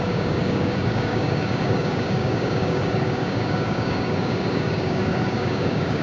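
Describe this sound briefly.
Steady machinery hum: an even rumbling noise with several held tones laid over it, unchanging throughout.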